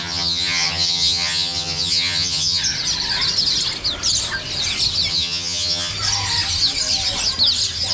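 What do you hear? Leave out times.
A dense chorus of many small caged songbirds chirping and twittering at once, with lower calls scattered through, over a low steady background rumble.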